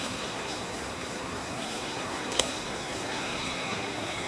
Rhein, starker Regen, Binnenschiff, Halsbandsittich, Urban
Baden-Württemberg, Deutschland, 8 June 2022